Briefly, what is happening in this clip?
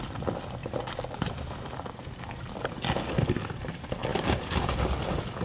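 Jeep Wrangler crawling slowly down a rocky trail: a low, steady engine note under irregular crunches and knocks from the tyres rolling over rocks and leaves.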